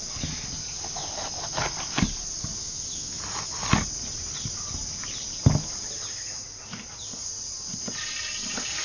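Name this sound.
frying food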